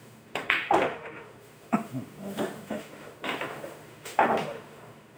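Billiard balls clacking together: several sharp knocks spread over a few seconds, the first cluster the loudest.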